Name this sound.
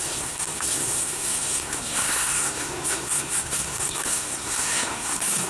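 rustling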